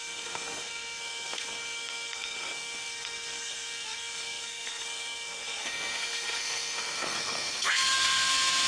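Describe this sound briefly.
Wood-Mizer LT70 portable band sawmill's engine idling with a steady hum.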